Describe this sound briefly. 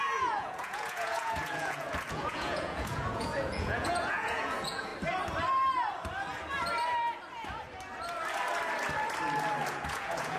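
A basketball bouncing on a hardwood gym floor during play, under a steady stream of indistinct voices from players and spectators, all carrying the echo of a large gym.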